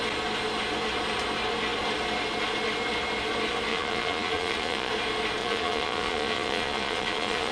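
Electric stand mixer running steadily, its beater turning the wet ingredients of a cake batter (creamed butter, sugar, egg and milk) in a stainless steel bowl: a steady motor hum and whine.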